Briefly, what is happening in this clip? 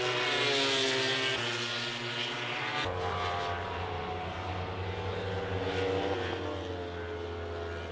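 MotoGP racing motorcycles at speed, their four-cylinder engines sweeping up and down in pitch as they pass and shift gears, over a steady low drone.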